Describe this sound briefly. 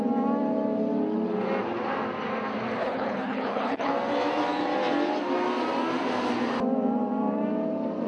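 Touring race car engines at high revs, several cars together. The pitch climbs through each gear and drops on the shifts and lifts, in short clips that change abruptly from one to the next.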